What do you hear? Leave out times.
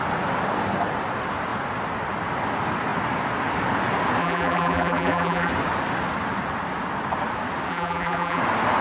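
Road traffic noise.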